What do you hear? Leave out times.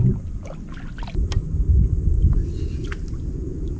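Handling noise on a kayak on the water.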